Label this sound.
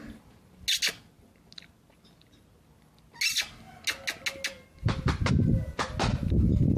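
puppy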